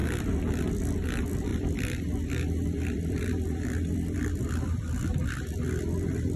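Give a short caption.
Honda sport quad's engine running hard at road speed, mixed with the engine of the bike the footage is shot from and wind rushing over the microphone.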